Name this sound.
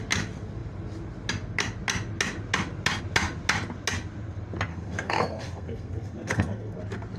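hammer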